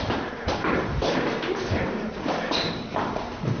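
Footsteps on a concrete floor, about two steps a second, with a brief high squeak about two-thirds of the way through.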